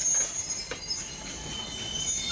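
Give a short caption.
Freight train's covered hopper cars rolling past, their steel wheels squealing in short, high, wavering tones over a steady rumble and clatter from the wheels and track.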